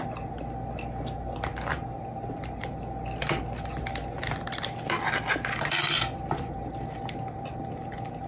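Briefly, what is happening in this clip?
Cooked lobster shell being handled and broken apart by hand: scattered sharp cracks and crackles.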